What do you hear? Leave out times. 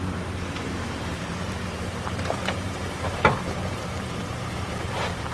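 2022 Nissan Frontier Pro-4X's 3.8-litre V6 running steadily at low revs as the truck crawls over a dirt off-road course.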